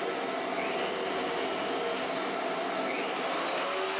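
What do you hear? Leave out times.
Vacuum cleaner running steadily: a continuous whir with a constant hum.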